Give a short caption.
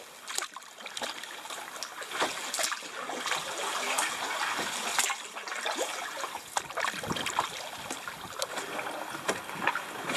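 Paddle strokes in calm canal water from an Old Town Saranac 146 canoe under way.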